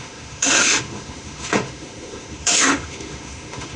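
Metal tongs stirring vegetables and shrimp in coconut milk in a stainless steel pan. There are two short scrapes of metal against the pan, with a single sharp clink between them.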